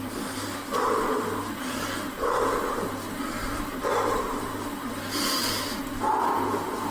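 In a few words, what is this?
breathing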